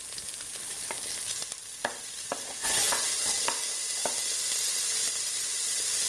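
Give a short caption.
Chopped onion and shallots sizzling in hot oil in a stainless steel pan, a steady frying hiss. The pieces are being stirred, with irregular scrapes and clicks of the utensil against the pan.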